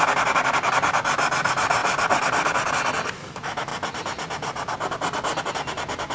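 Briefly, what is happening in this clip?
White colored pencil scratching on tan card in quick, dense strokes, drawing a highlight line along the edge of a face.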